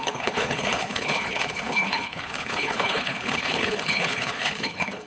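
Pillow-shaped filled cereal pouring from a foil bag into a ceramic bowl: a steady clattering rattle of pieces hitting the bowl and each other. It stops about four and a half seconds in.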